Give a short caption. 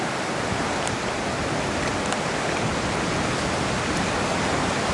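Steady rush of a fast-flowing river running over rapids and stones.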